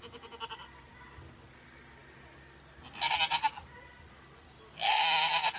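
A goat bleating: two loud, quavering bleats, about three and five seconds in, the second longer.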